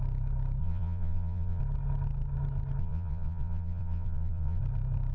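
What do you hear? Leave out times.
Polaris RZR side-by-side's engine running steadily under way on a dirt trail.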